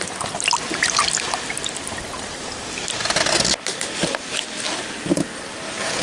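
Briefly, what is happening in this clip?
Kitchen knife cutting raw beets and a white root vegetable on a wooden cutting board: irregular short knife strokes and taps of the blade against the board, with pieces being handled in between.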